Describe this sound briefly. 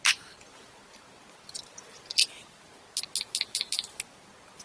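Panasonic Lumix GH5 camera body being handled: sharp single clicks and quick runs of clicking as the articulating screen's hinge and the body's controls are worked, with some rustle from gloved fingers on the body.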